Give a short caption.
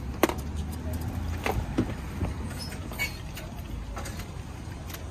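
Scattered knocks and bumps of someone climbing into the back of a parked minivan, over a steady low rumble.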